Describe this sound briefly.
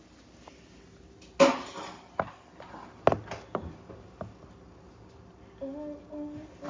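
Kitchen pans and utensils clattering.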